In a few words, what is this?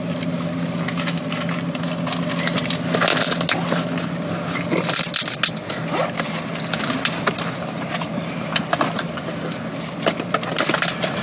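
slime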